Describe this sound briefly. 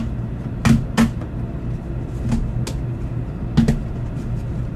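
Rigid clear plastic trading-card holders clicking and tapping against each other and the table as they are gathered and stacked, about ten irregular sharp clicks.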